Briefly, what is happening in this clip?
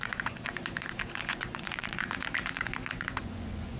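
Computer keyboard typing.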